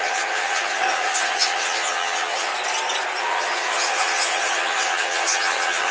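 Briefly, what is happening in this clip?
Steady mechanical whine with several constant tones over a hiss, from the motor and gearing of the museum's revolving viewing platform as it turns slowly past the panoramic mural.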